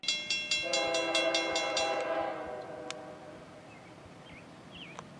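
Locomotive multi-chime air horn sounding one chord that starts abruptly, holds for about two seconds and fades away. Faint bird chirps follow near the end.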